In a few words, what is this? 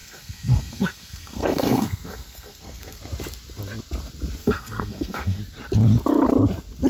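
dog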